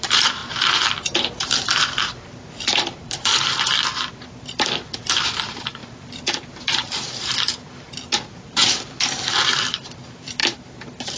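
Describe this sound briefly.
Plastic spoon scooping goldfish crackers off a paper plate and tipping them into a plastic cup: a quick, irregular run of light clicks and scrapes, over and over.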